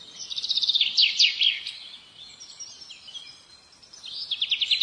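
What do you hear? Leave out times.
Songbird singing.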